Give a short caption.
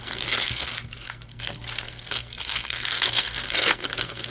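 Foil trading-card pack wrappers crinkling and tearing as they are ripped open by hand, in an irregular, busy crackle throughout.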